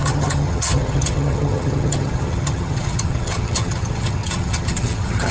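A vehicle engine idling steadily, with a few light metal clicks from the shifter linkage being handled, the clearest about half a second in.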